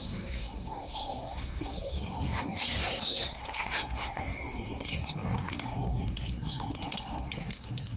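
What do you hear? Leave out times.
Water pouring in a thin stream from a car door's drain hole and splattering and dripping into a puddle on brick paving, with many small drip ticks over a steady trickle.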